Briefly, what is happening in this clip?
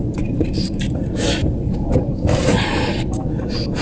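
A person eating ramen noodles: soft slurping and chewing mouth sounds.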